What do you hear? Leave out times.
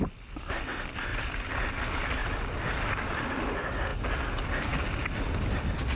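Mountain bike running down a dirt trail: wind buffeting the microphone over the rolling noise of the tyres and the rattle of the bike, with a few sudden jolts along the way.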